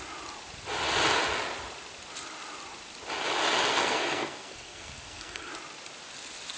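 Two long breaths blown into a smouldering tinder bundle, each a soft rushing puff of air lasting about a second: nursing a bow-drill ember until the tinder bursts into flame.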